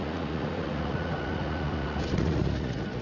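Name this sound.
airplane cabin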